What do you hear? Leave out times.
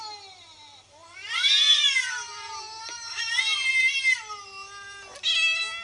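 Two cats caterwauling at each other in a standoff: long, wavering yowls that rise and fall, one after another and sometimes overlapping, heard through a laptop's speakers.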